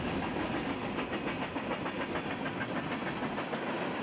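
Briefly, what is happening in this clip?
Freight cars of a long CSX freight train rolling steadily past, steel wheels clacking over the rail joints.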